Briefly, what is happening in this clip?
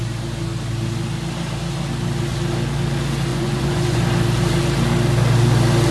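Scag Tiger Cat II zero-turn mower running steadily while cutting thick grass, engine and blades together.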